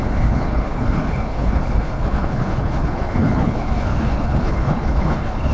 Soundscapes > Indoors
The haunting sounds of an Orange Walk flute band from inside a flat, sirens, wind through window
They're always on the bloody wind up that lot. DR-05x